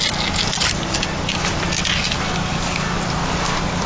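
Fillet knife slicing along a Cero mackerel's backbone and skin, a run of short crackling, scraping strokes as the fillet is cut free. Under it runs a steady low mechanical hum.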